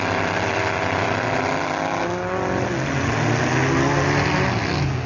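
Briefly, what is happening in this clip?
Demolition derby cars' engines revving up and down over and over as the wrecked cars push and manoeuvre in the mud.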